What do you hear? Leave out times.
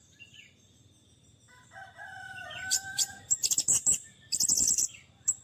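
Orange-headed thrush (anis merah) singing.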